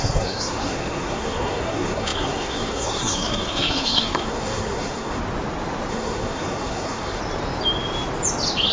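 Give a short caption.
Small songbirds singing over a steady background hiss: scattered high chirps and short phrases.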